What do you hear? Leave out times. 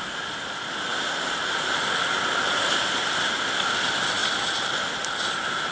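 Riding noise from a motorcycle on the move: wind rushing over the handlebar-mounted microphone with the bike's engine running steadily.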